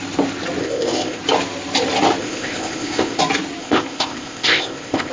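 Metal ladle stirring chicken and masala in an aluminium pot, with irregular scrapes and clinks against the pot's side and bottom, about one or two a second. A sizzle from the frying runs underneath.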